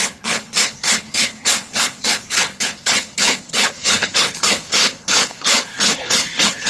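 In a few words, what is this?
coconut grater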